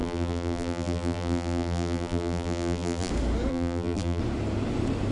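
Steady low rumble of a bus's engine and tyres heard from inside the passenger cabin as it drives along, with a couple of light rattles about three and four seconds in.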